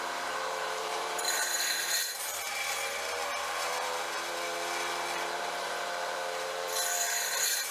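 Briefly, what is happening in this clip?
Automatic bandsaw blade sharpener running.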